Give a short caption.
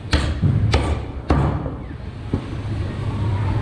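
A butcher's cleaver chopping through a carcass on a round wooden chopping block.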